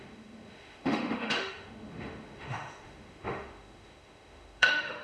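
Metal cake server scraping and knocking against the cake stand and plate as a slice of crumbly cake is lifted out, with two sharp clinks near the end that ring briefly.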